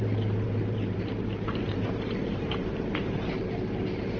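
A person chewing a mouthful of pan-fried dumpling, with a few faint small clicks, over a steady low hum.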